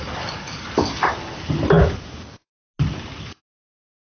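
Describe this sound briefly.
Steel-tip darts striking a Winmau Blade bristle dartboard.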